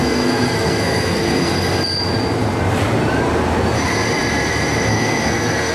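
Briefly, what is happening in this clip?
Haas ST30 CNC lathe cutting a metal cylinder: a steady high-pitched squealing whine from the cut and spindle over a dense hiss.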